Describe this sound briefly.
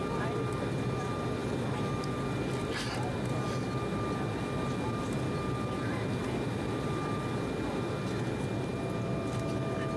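Steady cabin noise of an Embraer 190 airliner on final approach, heard from inside the cabin: airflow and the CF34 turbofan engines running, with several steady high whining tones over the noise.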